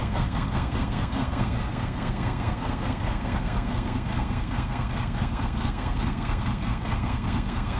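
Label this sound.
diesel engine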